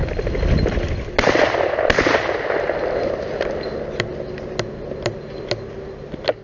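Two shotgun blasts under a second apart, each trailing a long rolling echo, followed by several fainter sharp cracks.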